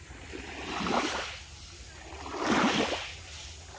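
Small waves washing onto a sand-and-shingle shore from a calm sea, twice, about a second and a half apart; the second is the louder.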